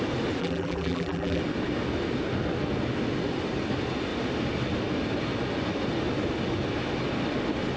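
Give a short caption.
Nohab diesel locomotive heard from inside its cab while hauling a heavy clinker train: a steady engine drone mixed with the running noise of the wheels on the track.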